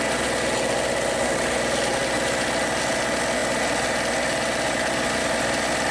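Harbor Freight Storm Cat small two-stroke portable generator running at a steady, unchanging speed.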